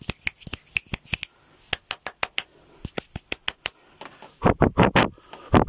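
A quick, irregular run of sharp small clicks, several a second, through the first half. A few louder, rougher rustling bursts follow near the end.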